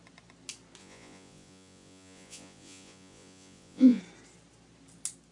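Small clicks and taps of paper embellishments being pressed and stuck onto a kraft card on a cutting mat, with one much louder knock about three and a half seconds in and a last sharp click near the end.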